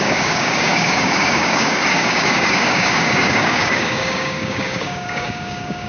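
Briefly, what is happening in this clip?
Container freight train hauled by a CC 203 diesel-electric locomotive passing close by.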